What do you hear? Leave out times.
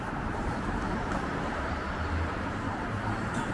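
City street traffic.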